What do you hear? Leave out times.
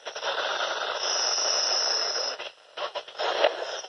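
Handheld weather radio receiver hissing with static.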